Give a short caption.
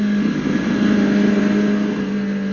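Motorcycle engine heard from the rider's own bike while under way, over wind rush. Its note rises and falls with the throttle through the bends.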